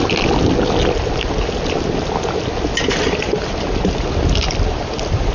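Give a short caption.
Chettinad chicken curry boiling in a wide uruli, with short wet splashes as raw chicken pieces are dropped into it by hand.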